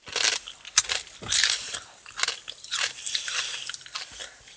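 A person chewing crunchy Fritos corn chips with the mouth close to the microphone: a run of irregular crunches.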